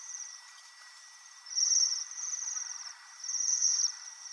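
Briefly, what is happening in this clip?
A flock of waxwings, Bohemian waxwings among them, giving high, thin trilled calls.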